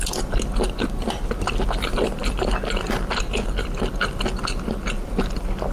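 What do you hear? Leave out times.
Chewing of chewy braised cat's eye snail meat: steady wet mouth sounds broken by many short, sharp clicks.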